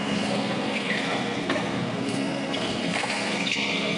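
Badminton rally: rackets striking a shuttlecock with several sharp clicks and sports shoes squeaking on the court floor, over the steady hum and echo of a large sports hall.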